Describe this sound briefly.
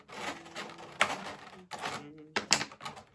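Plastic packaging and tape being worked by hand: irregular crinkling, clicks and taps, with a few sharper snaps, as tape is pulled off small action-figure accessories.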